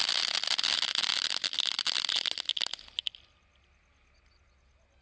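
Sunanda chatar-patar crackling ground firework burning: a hissing spray packed with rapid crackles for about three seconds, a few last pops, then it stops suddenly.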